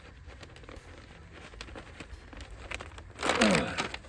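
Paper rustling and crinkling as a large paper pad is handled, then a sheet torn off the pad with a louder rip near the end.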